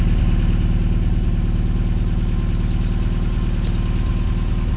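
An engine idling steadily, a low, even throb with no change in speed.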